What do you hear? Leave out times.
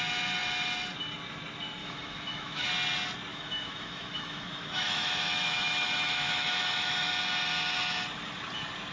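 Sound decoder of an HO-scale GE C44-9W locomotive model, playing a GE FDL-16 diesel prime mover running steadily through its small on-board speaker.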